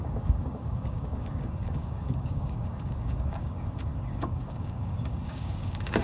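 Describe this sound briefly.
Small clicks and taps of gloved hands pressing a patch onto the car body and handling a plastic glue bottle.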